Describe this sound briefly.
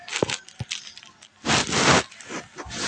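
Rustling and handling noise in about six irregular short bursts, with no voice or call among them.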